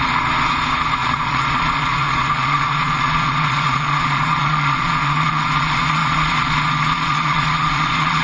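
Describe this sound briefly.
Race car engine heard onboard, running at steady high revs.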